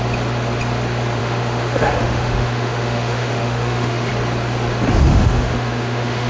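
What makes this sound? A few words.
metal lathe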